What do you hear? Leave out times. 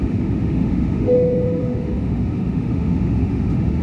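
Steady engine and airflow noise inside an airliner cabin on descent.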